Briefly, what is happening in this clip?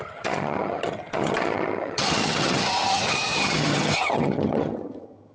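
Carpentry on wood framing: a run of sharp knocks and bangs on lumber.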